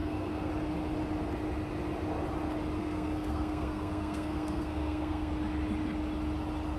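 A steady mechanical hum holding one constant low tone over a low rumble.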